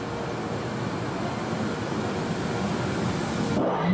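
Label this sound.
roller coaster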